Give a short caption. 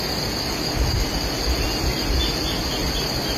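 Insects trilling steadily at a high pitch.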